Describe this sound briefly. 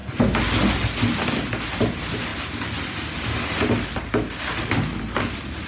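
Clear plastic packaging bag rustling and crinkling as it is worked off an appliance, with scattered small knocks of handling.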